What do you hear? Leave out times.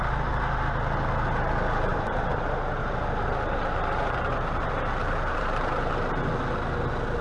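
Air ambulance helicopter, a Eurocopter EC135, running loud and steady as it comes in, hovers and sets down on its landing pad.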